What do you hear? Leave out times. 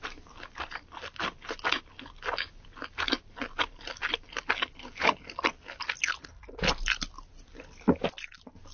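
A person chewing food close to the microphone: many small crunches and wet mouth clicks, broken by a few short pauses.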